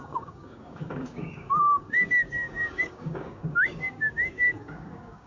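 Clear whistling: a falling, wavering trill at the start, then two runs of short notes held at nearly one pitch, about two seconds in and again near four seconds.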